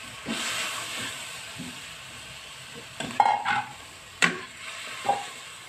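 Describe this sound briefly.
Chicken pieces sizzling in hot fried spice paste in a nonstick wok, with a spatula scraping and knocking sharply against the pan as they are turned over.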